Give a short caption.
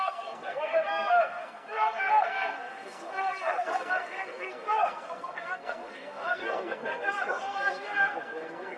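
Voices calling out across a football pitch, players and onlookers shouting in short bursts.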